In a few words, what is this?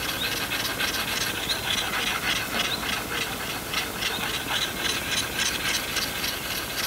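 wood carving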